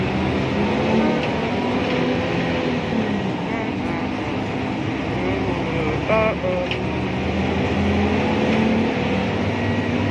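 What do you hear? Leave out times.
Inside a city bus: a high warning beeper sounds in short runs of beeps while the bus stands with its door open.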